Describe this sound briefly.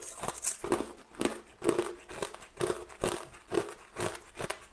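A person chewing a mouthful of hard clear ice.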